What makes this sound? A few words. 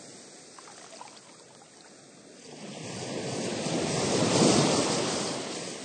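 ocean waves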